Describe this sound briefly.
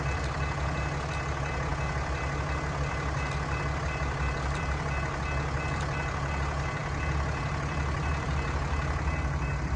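Diesel-electric freight locomotive running at low throttle, a steady low drone with a thin whine over it.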